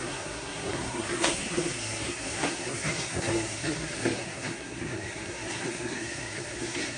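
Hunslet Austerity steam locomotive No. 2890 passing close by, running light with no coaches: a steady rumble and drone with sharp clicks and knocks from the wheels and motion at irregular intervals, easing slightly as it draws away.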